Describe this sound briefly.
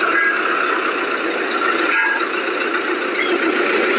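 Hyundai dump truck's diesel engine idling steadily with a dense clatter.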